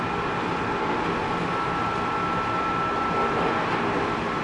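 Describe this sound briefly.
Interior noise of a JR 205 series 600 subseries electric train: a steady rumble and hum with a steady high whine over it.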